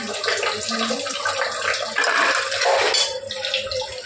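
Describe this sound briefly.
Tap water running into a steel kitchen sink while stainless-steel plates and bowls are rinsed and scrubbed by hand, with frequent clinks and knocks of metal dishware.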